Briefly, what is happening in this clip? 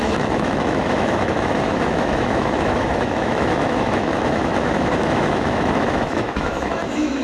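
Fireworks going off: a dense, continuous mix of crackling and bangs from aerial shells bursting and ground fountains firing.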